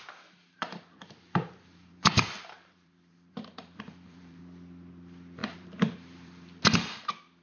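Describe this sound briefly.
Brad nailer firing nails into baseboard trim.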